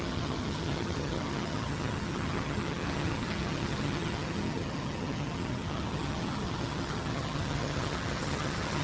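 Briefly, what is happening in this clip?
Surf breaking and washing up a sandy beach: a steady rush of waves, with an uneven low rumble of wind buffeting the microphone underneath.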